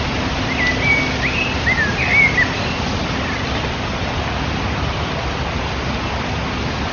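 Steady wind noise on the microphone, with a small bird giving a few short chirping notes between about a half and two and a half seconds in.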